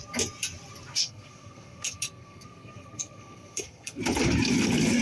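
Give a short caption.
Inside a stopped Stadler Flirt electric train.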